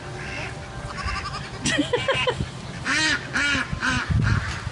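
Animal calls: a wavering pitched call about two seconds in, then a quick run of about four short calls.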